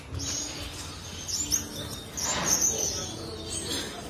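Birds chirping in many quick, short calls, over a soft rustle of handling.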